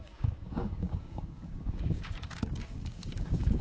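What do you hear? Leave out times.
Wind buffeting an outdoor microphone: an irregular, gusting low rumble with soft thumps, and faint distant voices now and then.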